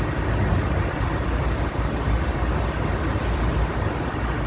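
Steady low outdoor rumble of distant traffic, with wind buffeting the microphone.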